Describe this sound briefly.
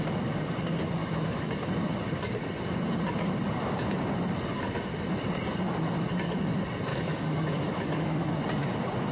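Railroad motorcar (speeder) running along the track: a steady engine drone with the wheels clicking over rail joints.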